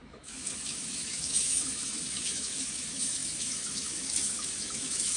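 Tap turned on about half a second in, water running steadily into a sink.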